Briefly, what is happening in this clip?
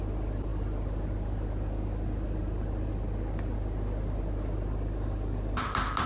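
Steady low electrical hum.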